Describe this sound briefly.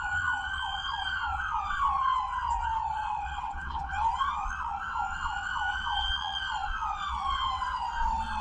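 Police car sirens sounding together.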